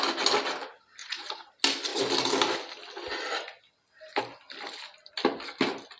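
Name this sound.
cooking pot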